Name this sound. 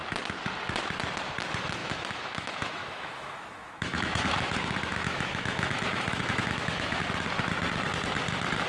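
fireworks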